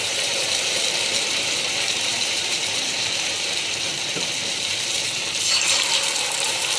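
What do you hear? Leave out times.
Potato samosa rolls deep-frying in hot oil in a frying pan.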